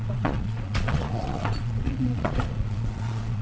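Small sewing-machine attachments being handled while a binder foot is fetched: a few scattered clicks and light knocks, like a drawer or box being opened and small parts picked up. A steady low hum runs underneath.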